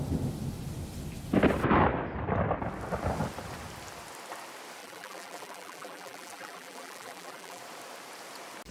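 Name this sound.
thunder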